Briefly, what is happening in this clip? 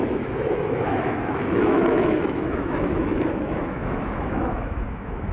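Jet noise from KAI T-50B aerobatic jets flying past overhead, each powered by a single turbofan. It is a steady rushing roar that rises and falls in level as the jets pass.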